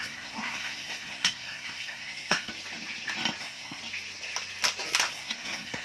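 Cooked lobster being pulled and cracked apart by hand, its shell giving scattered clicks and crackles, with a few sharper snaps.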